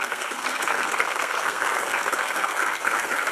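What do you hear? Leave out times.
Audience applauding.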